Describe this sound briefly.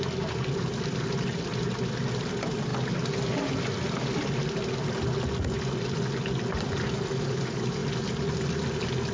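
Water running steadily through a hose at a motorhome service point, filling the motorhome's water tank, with a steady low hum underneath.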